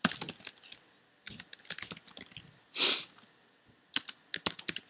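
Computer keyboard keys being typed in quick irregular spurts of soft clicks, pausing briefly a little past halfway. A short soft rush of noise comes just past the middle.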